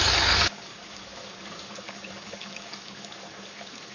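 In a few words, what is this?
water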